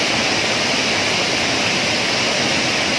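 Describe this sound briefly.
Steady outdoor background hiss, even throughout, with no distinct events standing out.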